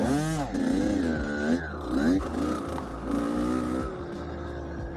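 Dirt bike engine being ridden, its pitch rising and falling repeatedly with the throttle, then settling to a steadier note about four seconds in.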